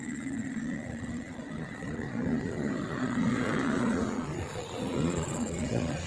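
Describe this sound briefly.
Low outdoor background noise with a motor vehicle running.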